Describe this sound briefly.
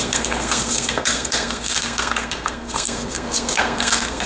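A square of origami paper being folded by hand.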